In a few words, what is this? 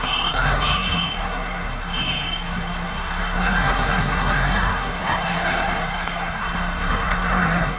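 backhoe loader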